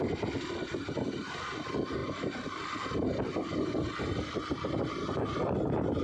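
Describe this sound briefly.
Road and wind noise from a vehicle travelling along a street.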